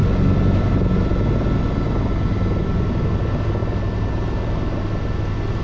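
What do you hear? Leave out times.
Tour helicopter's engine and rotor heard from inside the cabin as it comes in to land on the helipad: a steady drone that grows gradually quieter.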